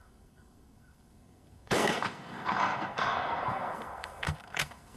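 A single shot from a Mauser Model 71/84 11mm service rifle about two seconds in, followed by a long fading echo. Near the end come a few sharp metallic clicks as the rifle's bolt is worked.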